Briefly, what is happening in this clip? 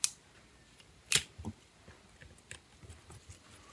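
Small hand tools and tablet parts clicking and tapping at irregular intervals.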